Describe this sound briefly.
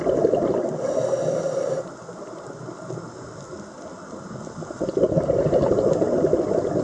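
Underwater recording.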